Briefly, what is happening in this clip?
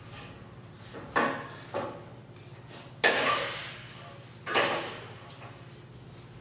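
Steel bed frame knocking and clanking as its side rail's hook brackets are worked into the slots of the metal bed end. There are several sharp metal knocks spread through.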